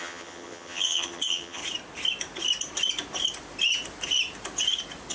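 Compressed air chirping in short, uneven high whistles, about two a second, as the regulator is opened to feed air to a miniature oscillating steam engine. The chirps stop abruptly near the end.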